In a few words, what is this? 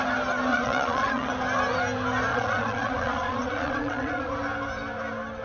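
goose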